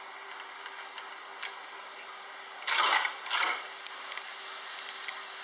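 Coin slide on a coin-operated commercial washer being pushed in and drawn back out: two loud metallic clatters about half a second apart, past the middle, over a steady low hum.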